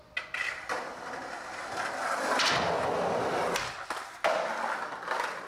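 Skateboard wheels rolling over tiled paving, with sharp board clacks and impacts: two light clacks near the start, more around two and a half and three and a half seconds in, and a loud slap about four seconds in, then more rolling.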